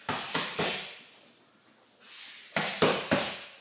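Boxing gloves smacking focus mitts in two quick three-punch combinations, the punches about a quarter of a second apart, with a pause of about two seconds between the sets.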